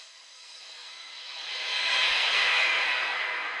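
A hissing noise with no pitch that swells over about two seconds and then eases off slightly.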